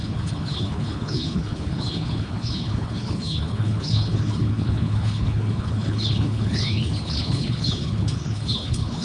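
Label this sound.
bird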